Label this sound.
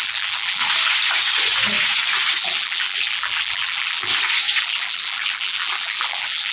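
frying oil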